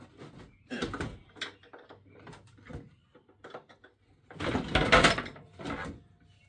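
Hard plastic sections of a One Fast Cat exercise wheel being worked loose and handled, making clunks and rattles. There are two bursts: a short one about half a second in and a louder, longer one around four and a half seconds in.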